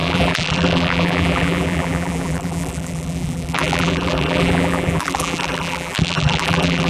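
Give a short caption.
40mm grenades bursting on a live-fire range: a long string of sharp bangs, each with an echoing tail.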